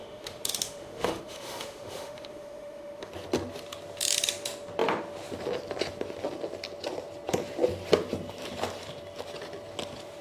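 Cardboard gamepad box and its packaging being handled and opened: scattered clicks and knocks, with a short rustle of packaging about four seconds in. A faint steady hum runs underneath.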